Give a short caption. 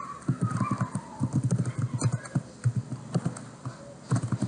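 Typing on a computer keyboard: a run of faint, quick keystrokes with a couple of short pauses.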